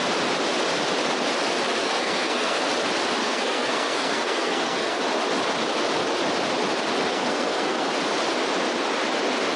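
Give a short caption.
Sea surf from swell waves breaking on the beach: a continuous rushing wash that rises a little in level now and then.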